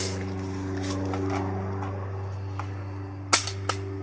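A single loud shot from an Emperor Arms Cobra 12, a 12-gauge gas-piston semi-auto shotgun, right at the start, ringing out after it. About three and a half seconds in come two sharp clacks, the action being worked by hand.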